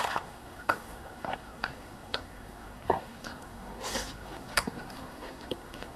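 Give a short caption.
Close-up eating sounds: chewing and mouth noises with scattered clicks of chopsticks and shells against the bowl.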